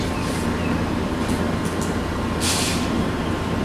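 Steady low rumble of room ventilation, with one short hiss about three seconds in.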